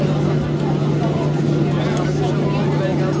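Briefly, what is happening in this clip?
Inside the cabin of a Boeing 737-800 taxiing at idle: its CFM56-7 engines and airflow make a steady drone with a constant low hum. Passengers chatter faintly in the background.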